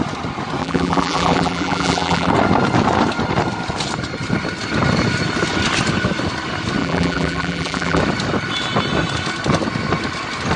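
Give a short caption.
Open rickshaw moving along a road: steady ride noise with frequent rattles and knocks from the vehicle's frame.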